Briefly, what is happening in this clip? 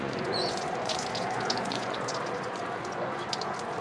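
Water splashing and dripping onto wet concrete as hands are rinsed off, in short spatters over a steady outdoor hiss.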